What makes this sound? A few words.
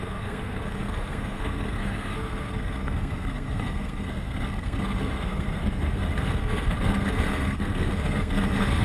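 motorcycle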